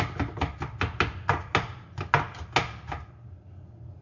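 Kitchen knife mincing garlic on a cutting board: quick, uneven chopping strokes, several a second, stopping about three seconds in.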